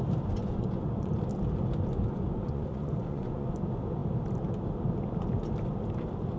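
Steady tyre and road noise heard inside the cabin of a Tesla Model 3 electric car driving along at speed, with no engine sound.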